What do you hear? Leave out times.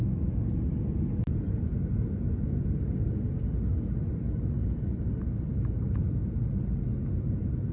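Steady low rumble of an Airbus A330 airliner heard from inside the cabin, unchanging throughout.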